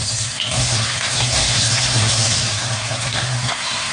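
Diced raw potatoes tipped from a towel into hot oil in a frying pan, the oil sizzling as soon as they go in. A low hum sits under the sizzle and stops about three and a half seconds in.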